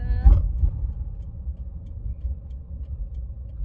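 Camper van driving at road speed, its engine and tyre noise heard from inside the cab as a steady low rumble.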